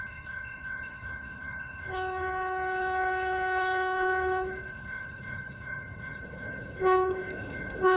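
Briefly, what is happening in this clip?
Siemens Desiro diesel multiple unit sounding its horn in the grade-crossing pattern (long, long, short, long).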